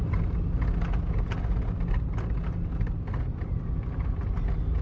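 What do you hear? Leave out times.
Car engine and tyre rumble heard from inside the cabin of a car driving along a country lane, steady throughout, with many short clicks scattered over it.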